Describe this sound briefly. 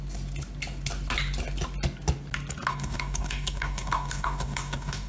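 A hand whisk beating eggs and vegetable oil in a glass mixing bowl, its wires clicking and tapping quickly against the glass.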